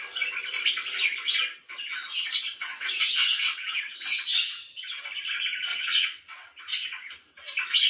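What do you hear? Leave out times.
Pet budgerigars chirping and chattering without a break, a busy warble of short sharp notes and squawks.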